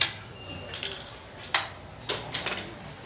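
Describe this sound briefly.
A handful of sharp, irregularly spaced clicks and clinks of hard objects over a steady low background rumble.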